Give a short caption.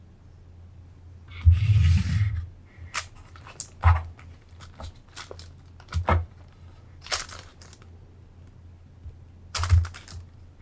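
Plastic cling film crinkling and rustling as it is smoothed over a tray of shaped dough.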